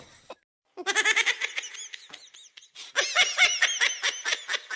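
Laughter in quick, high-pitched repeated bursts, starting after a brief total dropout about half a second in.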